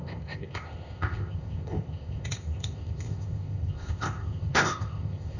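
Small metal parts being handled, with scattered light clinks and taps; the sharpest clink, about four and a half seconds in, rings briefly. A steady low hum runs underneath.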